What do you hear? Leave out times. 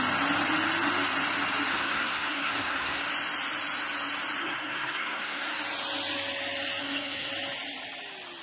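Crown CT13551-110RSV brush sander (burnishing machine) starting and running unloaded with a steady motor whine.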